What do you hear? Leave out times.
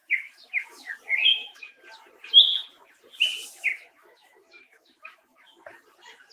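Animal calls: many short, high chirps and squeaks, several overlapping, with a lower chatter underneath.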